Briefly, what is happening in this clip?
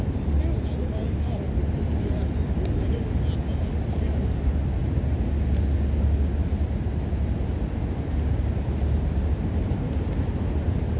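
Steady low outdoor rumble with faint voices of players now and then, and a few light knocks.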